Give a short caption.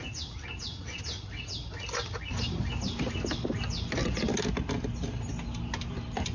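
Socket ratchet wrench clicking as bolts are turned out.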